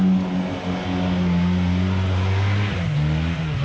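Off-road vehicle engine running hard under load, holding a steady note and then dropping and wavering in pitch about three seconds in as the revs change.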